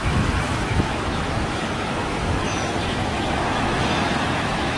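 Steady outdoor background rush picked up by a handheld camera's microphone, with a few soft low handling bumps and a click in the first second.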